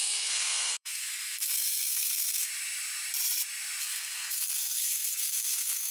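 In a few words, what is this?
angle grinder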